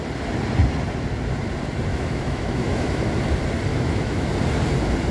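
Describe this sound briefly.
Sea surf breaking over shoreline rocks.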